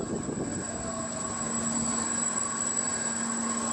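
Fairground ride with a rotating, tilting disc of seats, its machinery running: a steady mechanical hum, with a low drone that comes in about a second in and holds.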